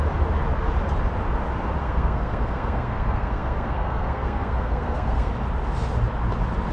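City street traffic: a steady low rumble of passing vehicles, with a few faint ticks.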